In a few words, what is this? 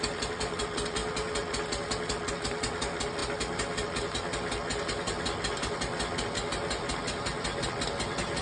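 noodle machine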